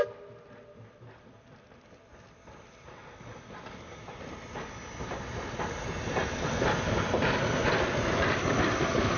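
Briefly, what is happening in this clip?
A narrow-gauge Baldwin Mikado steam locomotive sounds its multi-tone steam whistle for the grade crossing.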